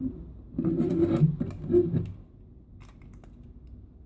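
Plastic parts of a bootleg G1 Weirdwolf Transformers figure being handled and turned, scraping and rubbing for about a second and a half with a sharp knock near the middle, then a few light clicks as joints are moved.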